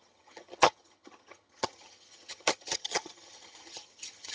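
Packaging of a boxed airsoft gun being handled and worked loose: irregular knocks, taps and rustles, with a sharp knock about a second in and a louder burst of rustling and scraping near the end.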